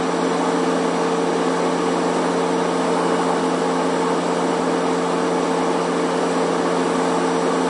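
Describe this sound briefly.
Helicopter in flight, heard from inside the cabin: a steady, loud drone of engine and rotor with a low hum holding a few steady tones.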